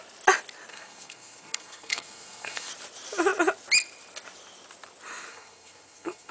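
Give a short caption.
Miniature dachshund tugging at a plush toy.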